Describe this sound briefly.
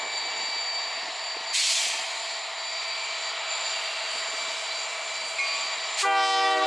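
Union Pacific SD70M diesel locomotive standing and idling.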